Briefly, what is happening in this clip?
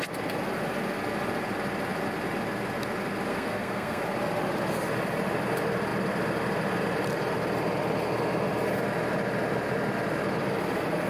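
2011 Fendt 820 Vario tractor's six-cylinder diesel engine idling steadily.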